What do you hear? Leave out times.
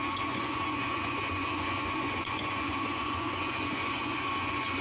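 A 325-watt KitchenAid tilt-head stand mixer running steadily, beating butter into cooled Italian meringue to make buttercream, with a constant motor whine and low hum.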